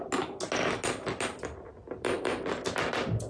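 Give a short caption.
A marble rolling down a Cuboro wooden marble run, rattling along the grooved tracks and clicking against the wooden blocks as it drops from level to level, with short pauses as it passes through the tunnels.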